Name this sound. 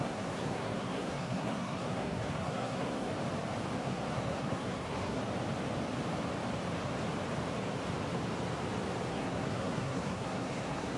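river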